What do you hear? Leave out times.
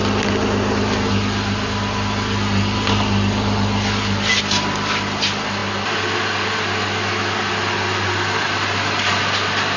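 2014 Honda Odyssey's 3.5-litre V6 started at the exhaust.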